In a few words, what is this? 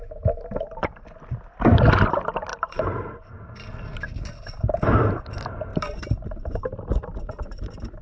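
water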